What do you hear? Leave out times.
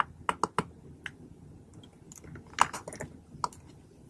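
Scattered sharp clicks and taps at irregular intervals, with quiet between them.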